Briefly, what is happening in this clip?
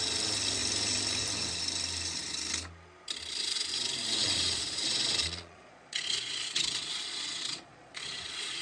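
Wood lathe running while a 5/8-inch gouge cuts into a spinning red oak blank, roughing it into shape: a steady rasping hiss of shavings coming off over a low motor hum. The cutting breaks off briefly several times.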